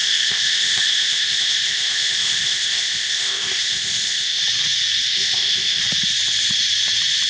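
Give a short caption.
Steady high-pitched insect chorus buzzing without a break, its pitch mix shifting slightly a few times. Faint scattered clicks and rustles sit underneath.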